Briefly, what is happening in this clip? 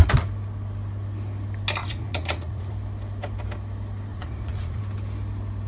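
Clicks and knocks of a coax cable connector being handled and fitted to a microwave frequency counter's input.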